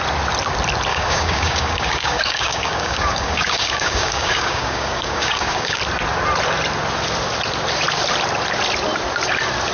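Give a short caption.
Eurasian otter chewing a catfish: irregular wet crunching bites and clicks.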